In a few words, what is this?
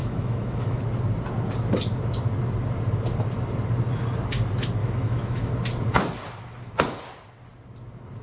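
gunshot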